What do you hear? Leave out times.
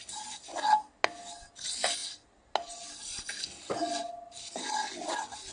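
Tan sesame seeds being stirred in a dry cast-iron skillet with a wooden spatula while they toast over a medium flame.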